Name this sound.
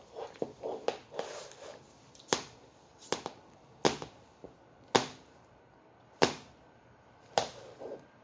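foot tapping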